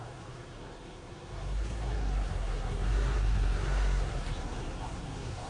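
A road vehicle passing by: a low rumble that swells about one and a half seconds in, peaks midway and fades toward the end.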